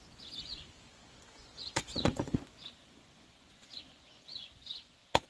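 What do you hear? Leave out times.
A long-handled grabber tool picking up fallen citrus fruit among dry leaves: scattered clicks and knocks of the tool's jaws and the fruit, with rustling of the leaf litter and a low wind rumble on the microphone.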